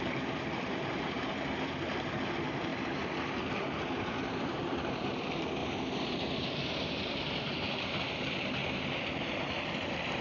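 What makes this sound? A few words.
gushing water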